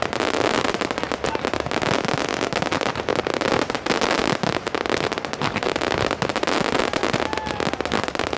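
Fireworks display: a dense, unbroken barrage of bangs and crackles, many shells bursting close together.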